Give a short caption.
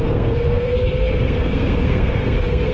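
Go-kart engine running at racing speed, its steady drone dipping in pitch several times and climbing back as the kart slows and speeds up again, over a constant rumble.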